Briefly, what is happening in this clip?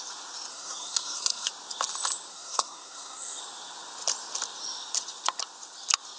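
Great tit bathing in a shallow plastic tray of water: many short splashes, flicks and taps against the plastic, scattered irregularly and sometimes in quick clusters, over a steady background hiss.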